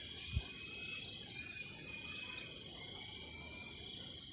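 Steady high buzzing of insects, with a short high chirp repeating four times, about every second and a half.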